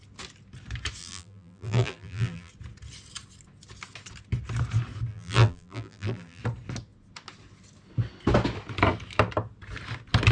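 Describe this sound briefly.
Plastic hot glue guns and their power cords knocking and clattering onto a cutting mat on a wooden desk as they are tipped out of a cloth bag and shuffled around by hand: a string of irregular thunks and rattles.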